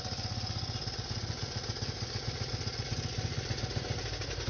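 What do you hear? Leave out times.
1928 Chater-Lea 350cc single-cylinder face-cam engine running at a steady idle, its exhaust beating in an even, fast rhythm.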